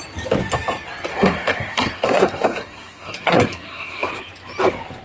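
Scattered light knocks and clicks from handling inside a truck cab, a dozen or so short taps at uneven spacing with a slightly heavier thump about one and a half seconds in and again past three seconds.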